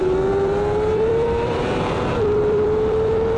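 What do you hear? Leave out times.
Sport motorcycle engine running hard at high revs.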